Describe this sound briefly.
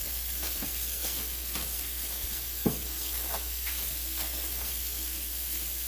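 Hot seafood boil in a foil tray faintly sizzling: a steady soft hiss with a few small pops and clicks scattered through.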